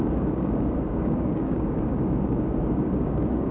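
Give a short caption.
Steady, loud engine drone and rushing noise of a vehicle in motion, heard from inside it.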